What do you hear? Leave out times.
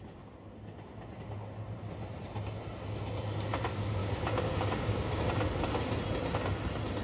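JR Shikoku 2700 series diesel limited express train passing.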